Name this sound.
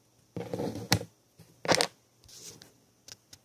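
cat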